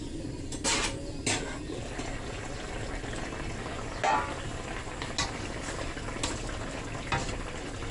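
Stainless-steel pan lid lifted off and set down with a series of sharp metal clinks, the loudest with a short ring about four seconds in, then a metal spoon clinking against the pan as the stew is stirred. Brown stew fish simmers steadily underneath.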